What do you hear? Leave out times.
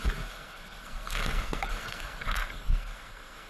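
High-water whitewater (about 1500 cfs) rushing around a kayak.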